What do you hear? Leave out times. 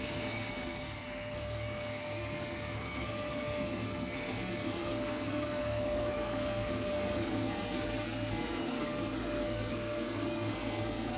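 CWF-series ultrafine powder grinder running steadily while pulverising wood shavings into fine powder: a continuous whirring rush with a constant high whine.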